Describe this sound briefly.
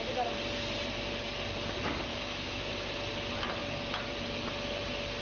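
Table saw with sliding table running steadily, its circular blade spinning with a constant whine over an even drone, while small wood pieces are cut.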